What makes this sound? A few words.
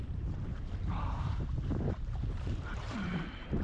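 paddle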